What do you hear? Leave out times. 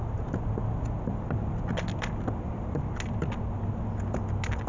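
A crow's beak pecking at feed in a plastic dish.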